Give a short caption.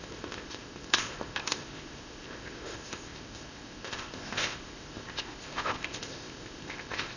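Plastic comic sleeve and its taped paper flap faintly crinkling as they are handled and slit open with a knife, with a few sharp clicks scattered through.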